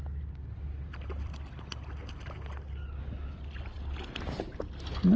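Wind buffeting the microphone in a low, steady rumble, with a few faint ticks. Near the end comes a short, loud vocal exclamation.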